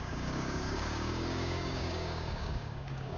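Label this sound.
vehicle engine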